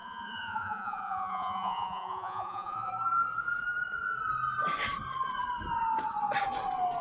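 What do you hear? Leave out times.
Emergency vehicle sirens wailing.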